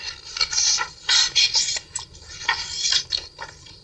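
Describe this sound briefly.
Paper pages of a handmade junk journal being turned by hand.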